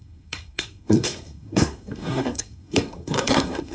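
Handling noise: a run of about eight sharp clicks and knocks at uneven intervals, with a short rustle in the middle, as small objects and the recording device are handled close to the microphone.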